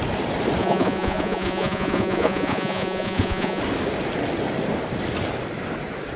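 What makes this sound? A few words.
ocean waves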